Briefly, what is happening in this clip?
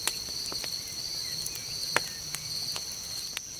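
Crickets chirping in a steady, evenly pulsing chorus, with a campfire's burning embers giving scattered sharp crackles and pops.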